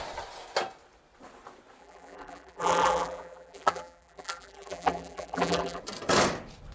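A string of knocks and scrapes as a small ladder is carried and put away, the loudest knock about two and a half seconds in.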